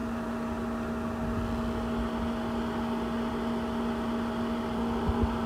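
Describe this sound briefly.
Steady electrical hum with two faint, even tones, from the switching power supply and its cooling fan that drive the lit LED strips.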